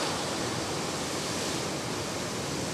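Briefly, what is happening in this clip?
Ocean surf: waves breaking and washing in as a steady rushing noise.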